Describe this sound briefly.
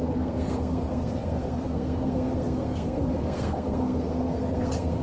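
Pancit canton noodles being eaten with a fork: a handful of faint clicks and slurps, about half a dozen, over a steady low hum with a faint steady tone.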